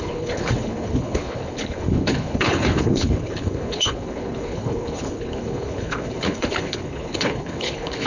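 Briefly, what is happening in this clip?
Scattered metal clicks and knocks as the hinged filter access panel of a rooftop HVAC unit is opened and handled.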